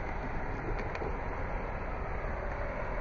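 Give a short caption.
Steady rushing noise inside the cabin of a 2014 Jeep Cherokee, even throughout with no distinct knocks or tones.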